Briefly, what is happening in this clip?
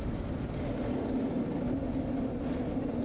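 Go-kart's Predator single-cylinder four-stroke engine running steadily under load as the kart is driven, its pitch shifting a little now and then. The engine has its governor removed and drives through a new clutch and chain.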